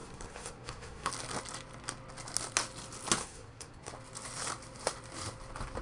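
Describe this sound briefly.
Plastic wrapping torn and crinkled in irregular crackling bursts as a sealed trading-card hobby box is opened and its wrapped card packs are handled and pulled out. A faint steady hum runs underneath.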